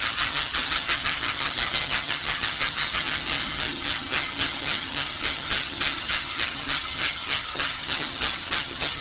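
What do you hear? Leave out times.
Southern Railway 2-8-2 steam locomotive No. 4501 working hard.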